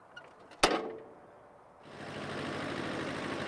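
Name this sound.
mower engine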